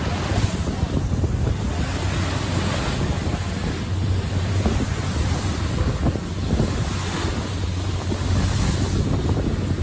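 Wind buffeting the microphone over the rushing wash of the sea along a moving ferry's hull, swelling and easing every second or two, with a steady low drone of the ferry's engines underneath.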